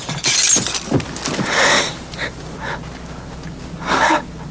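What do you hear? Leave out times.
Crashing and glass shattering: a crash dies away.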